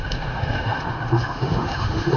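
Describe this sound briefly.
Muffled underwater sound heard through a camera housing: irregular gurgling and bubbling of scuba divers' exhaled air, with a low rumble of water movement and scattered small clicks.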